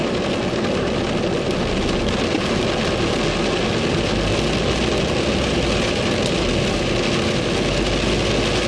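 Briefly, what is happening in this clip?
Heavy rain pelting a car's roof and windshield, heard inside the moving car over the low rumble of its engine and tyres on the wet road: a steady, dense hiss of drops with no letup.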